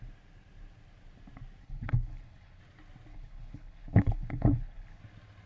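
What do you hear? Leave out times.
Motorcycle rolling slowly over rough dirt and gravel, with frequent irregular knocks and jolts from the bumps over a low engine rumble.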